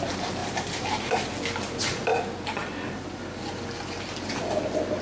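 Chef's knife slicing through a roast chicken's crispy skin and breast meat, a crackling scrape with a few sharp clicks; the loudest come about a half and one and a half seconds in.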